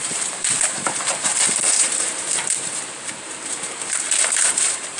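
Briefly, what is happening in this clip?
Clear plastic wrapping on a long parcel being slit with a knife and pulled apart by hand: irregular crinkling and rustling with sharp crackles.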